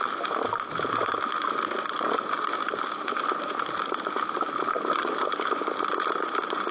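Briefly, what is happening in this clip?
Underwater ambience recorded through a camera.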